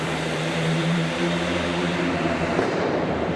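Steady roar of a car driving through a concrete road underpass: engine hum and tyre noise with no change in pitch.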